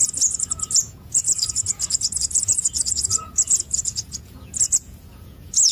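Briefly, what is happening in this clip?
Calls of young sunbirds, played as a lure.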